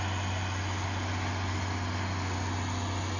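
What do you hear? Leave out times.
Amphibex amphibious icebreaker's engine running steadily while the boat pushes broken ice downstream, a constant loud low hum with a fainter tone above it.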